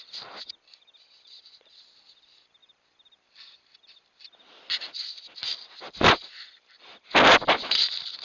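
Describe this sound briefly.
A bear nosing and pawing at a trail camera, heard through the camera's own microphone.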